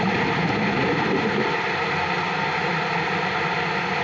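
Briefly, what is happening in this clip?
Steady mechanical hum with a high hiss, carried through the water.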